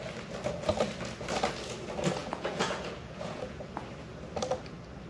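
A cat's claws scratching and catching on a cat tree's sisal-rope post and plush fabric, a quick irregular series of light clicks and scratchy taps, thinning out about halfway through with a few more a little later.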